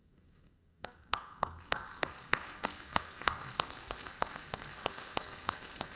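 A congregation applauding, starting about a second in. A few nearby claps stand out as a steady beat of about three a second.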